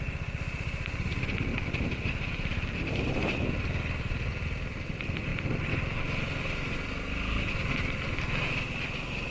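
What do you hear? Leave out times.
BMW G 310 GS's single-cylinder engine running at low speed as the motorcycle rides off the tarmac onto loose sandy dirt, with scattered light clicks over it.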